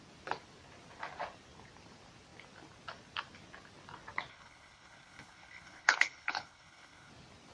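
Several cats eating from a bowl: faint, irregular small clicks of chewing and of the bowl being nudged, with a louder cluster of clicks about five and a half seconds in.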